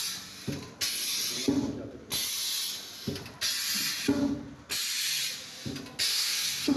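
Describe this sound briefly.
Fully automatic hot foil stamping machine printing on ribbon and cycling by itself: a quick run of repeated hisses.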